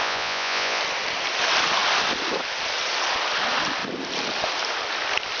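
Small waves washing onto a sandy beach, a steady hiss of surf that swells about one and a half seconds in and eases a little later, with wind on the microphone.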